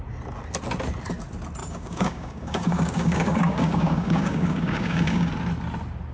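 A car driving past on the road: engine and tyre noise grows louder from about a second in, peaks in the middle, and fades near the end.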